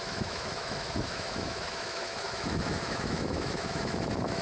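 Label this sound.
gushing water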